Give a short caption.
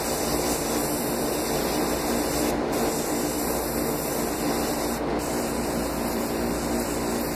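Airbrush spraying paint onto a fish mount in a steady hiss.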